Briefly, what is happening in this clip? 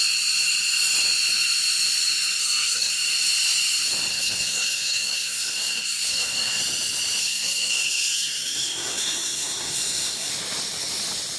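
F-15E Strike Eagle's twin jet engines running on the ground: a steady high-pitched turbine whine over a loud hiss. The sound jumps abruptly several times.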